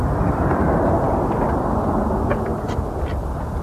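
A steady low rumbling noise, with a few faint clicks in the second half.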